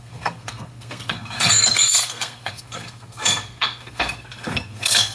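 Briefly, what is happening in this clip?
Scattered metal clinks, ticks and rattles of engine-install work.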